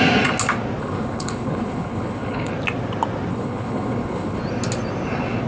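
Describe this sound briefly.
Computer keyboard and mouse clicking.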